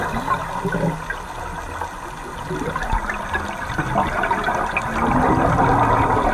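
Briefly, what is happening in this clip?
Scuba diver breathing through a regulator, heard underwater through the camera.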